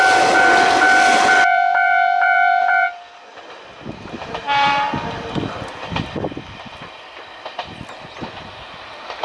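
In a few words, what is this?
train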